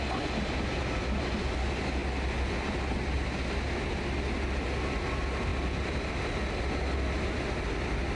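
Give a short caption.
Diesel railcar pulling away from the platform.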